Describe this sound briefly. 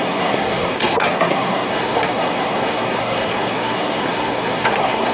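Light clicks and ticks over a faint steady hiss.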